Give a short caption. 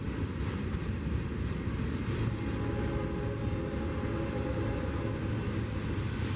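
Freight trains rolling through a grade crossing, with wheels rumbling and clacking throughout.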